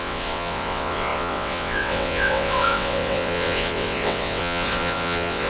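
Field ambience of insects droning steadily at a high pitch, with a few short bird chirps between about one and a half and three seconds in, and a single sharp click near the end.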